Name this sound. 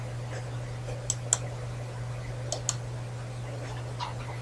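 computer mouse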